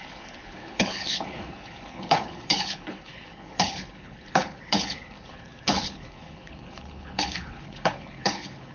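A utensil scraping and knocking against a stainless steel skillet as sliced steak with peppers and onions is stirred, about ten irregular strokes over a soft steady sizzle of the meat frying.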